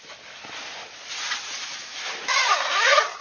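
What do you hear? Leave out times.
A tent zipper being pulled along a window panel, with nylon fabric rustling.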